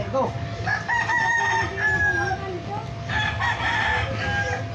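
A rooster crowing twice, each crow a long held call lasting over a second.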